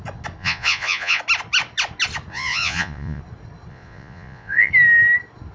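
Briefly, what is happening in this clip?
Young green parakeet chicks calling.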